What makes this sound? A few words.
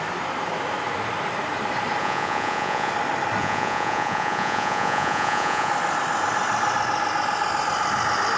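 RC truck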